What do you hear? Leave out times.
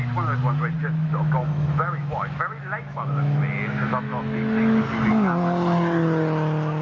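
Several racing cars' engines running hard as the cars pass through a corner, the engine notes rising and falling with throttle and gear changes, with several cars overlapping.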